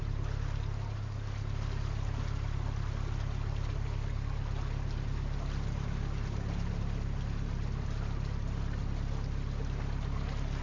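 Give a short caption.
Narrowboat diesel engine idling steadily, with a steady rush of water alongside.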